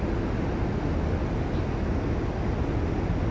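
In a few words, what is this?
noise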